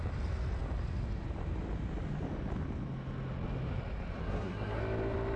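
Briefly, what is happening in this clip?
PGO Tigra 150 scooter running at road speed, with heavy wind rush on the handlebar-mounted microphone. The engine note rises and falls a few times.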